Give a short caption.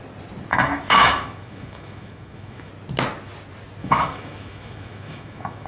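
Light clinks and taps from a metal paint tin lid and a small paint applicator handled on a wooden workbench.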